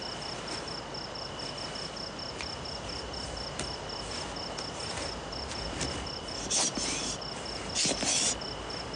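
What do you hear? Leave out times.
Crickets chirping in an even, steady pulse over a quiet room.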